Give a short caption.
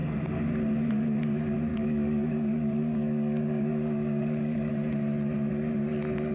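Car engine running at a steady idle, its pitch holding level with no revving.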